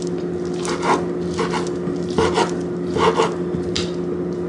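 Kitchen knife chopping cooked chicken on a wooden cutting board: a series of soft knocks, mostly in pairs, over a faint steady hum.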